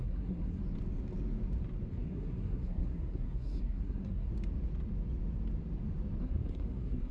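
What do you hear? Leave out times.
Steady low rumble inside the cabin of an Airbus A320 taxiing to the runway, its jet engines at low taxi thrust, with a faint steady hum over it.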